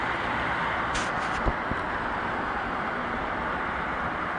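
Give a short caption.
Steady traffic noise from cars and trucks moving around a roundabout, an even rushing hum, broken by three short sharp clicks.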